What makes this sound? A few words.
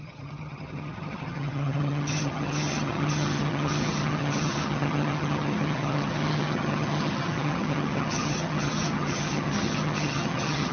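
spray can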